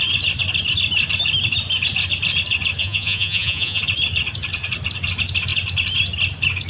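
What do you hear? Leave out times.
Small-bird lure call played from an MP3 player: dense, continuous high chirping and twittering, with a few quick rising whistles.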